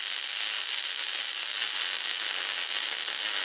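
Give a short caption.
MIG welding arc from a Millermatic 350P, a steady crackling hiss as a bead is run at 19 volts and 200 inches per minute wire feed on quarter-inch steel.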